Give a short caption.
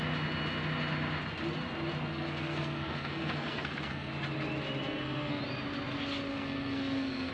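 Scania N113DRB double-decker bus's 11-litre six-cylinder diesel running underway, heard from inside the passenger saloon.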